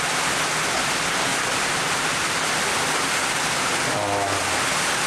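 Steady rain falling on a wooden hut's roof and glass skylights, heard from inside the hut as an even hiss.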